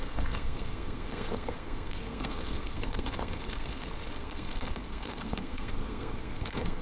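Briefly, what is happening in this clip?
A kitten gnawing and clawing at the rim of a woven straw cat bed, a run of irregular small crackles and clicks of teeth and claws on the straw.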